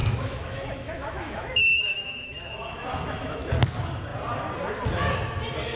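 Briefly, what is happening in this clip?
Indistinct voices echoing in a large indoor sand-volleyball hall, with repeated dull thumps of a volleyball being struck during play and a few short high squeaks.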